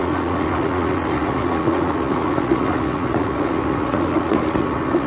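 Wooden spatula stirring a thick ground onion, tomato and cashew paste in hot oil in a non-stick kadhai: soft sizzling with a few light clicks of the spatula against the pan, over a steady electrical hum.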